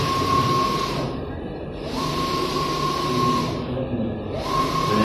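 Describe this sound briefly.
A 1.8 m belt textile printer printing, its print-head carriage sweeping back and forth.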